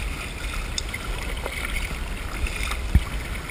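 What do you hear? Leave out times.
Water splashing and lapping against the hull of a kayak as it is paddled through choppy water, over a steady low rumble.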